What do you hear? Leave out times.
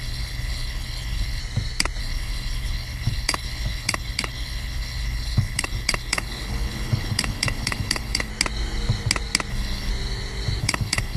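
Computer mouse button clicking: single clicks and quick runs of several clicks, over a steady faint hum and hiss.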